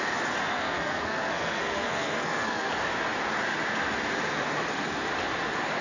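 Steady, unbroken din of a large indoor amusement arcade hall, with a thin high-pitched tone held throughout.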